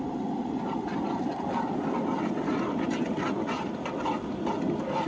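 Gas camp-stove burner running with a steady rush under a cast iron Dutch oven. From about half a second in, a metal spoon stirs and scrapes through the simmering wine-and-onion liquid, making quick clicks and scrapes against the iron.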